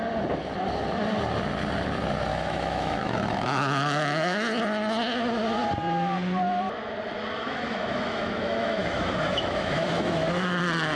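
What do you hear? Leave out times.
Toyota Yaris Rally1 car's turbocharged four-cylinder engine revving hard, its pitch climbing and dropping over and over through gear changes and lifts.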